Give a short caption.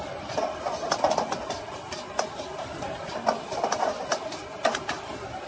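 Stir-frying in a wok over a roaring gas burner, with a metal spatula scraping and knocking against the wok many times in quick, uneven strokes.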